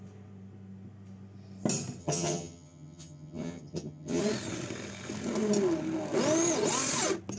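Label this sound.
electric drill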